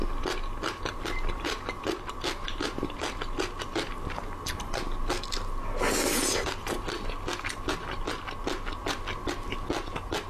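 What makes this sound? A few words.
chewing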